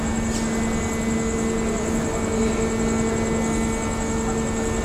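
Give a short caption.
Wagon tippler machinery running with a steady, even hum and a faint high whine above it.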